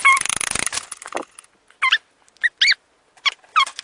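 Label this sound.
animal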